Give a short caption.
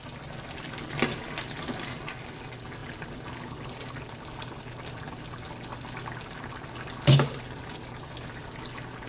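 Metal ladle scooping chunky curry chicken stew out of a stainless-steel skillet and into a pie crust, with scattered light clinks of metal on metal.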